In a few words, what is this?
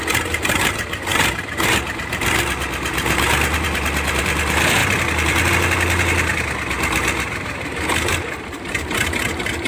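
diesel engine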